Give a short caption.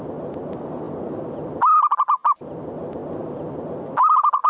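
Zebra dove (perkutut) calling.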